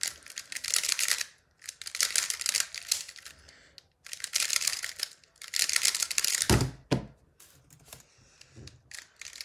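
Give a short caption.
Square-1 puzzle being turned rapidly in the hands: bursts of fast plastic clicking and clacking as its layers turn and slash.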